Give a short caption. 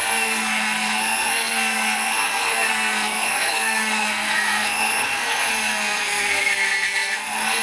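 Electric flexible-shaft rotary grinder running at high speed with a coarse-grit Saburtooth bur cutting into a block of wood: a steady high whine with rasping, its pitch wavering a little.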